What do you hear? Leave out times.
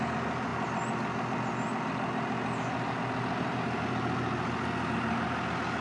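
12-valve Cummins inline-six diesel in a 1978 Chevy K60 truck idling steadily.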